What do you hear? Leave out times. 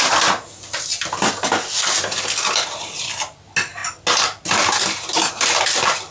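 Metal tablespoon scooping milk powder out of a plastic packet: a run of short, irregular clicks and scrapes with the packet crinkling.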